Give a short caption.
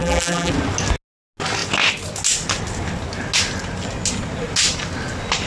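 Open wood fire crackling.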